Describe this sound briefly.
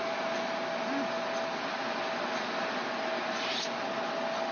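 Steady room tone: an even hiss with a faint constant whine.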